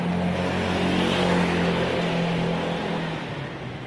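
Motor scooter engine passing close by, getting louder to a peak about one and a half seconds in, then fading away.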